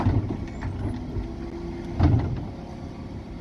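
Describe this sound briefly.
Dennis Elite 6 refuse truck running at the kerb while its Terberg OmniDe bin lift works.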